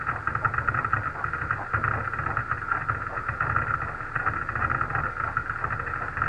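Onboard audio of the Falcon 1 second stage's Kestrel engine firing just after ignition: a steady crackling noise with a rumble underneath and a strong whine-like band in the upper middle.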